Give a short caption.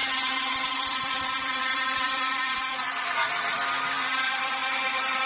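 Spindle of a five-axis CNC router running at speed while trimming a vacuum-formed plastic part: a steady whine over a cutting hiss, its pitch shifting a few times as the head moves.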